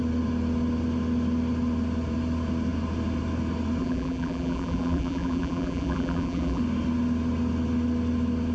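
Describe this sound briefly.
Single-engine light aircraft's piston engine and propeller droning steadily in level cruise, heard from inside the cockpit: a constant low rumble with a strong steady hum that never changes in pitch or loudness.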